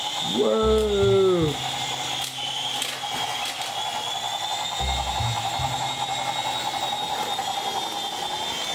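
Little Tikes My First Flyer toy helicopters' small electric motors and rotors whirring with a steady high-pitched whine, having just spun up to flying speed.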